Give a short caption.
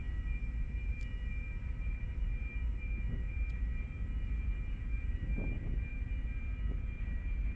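Steady low rumble and hum of the ferry Volcán de Tamadaba's engines and deck machinery, heard from the open upper deck, with several constant high whining tones over it.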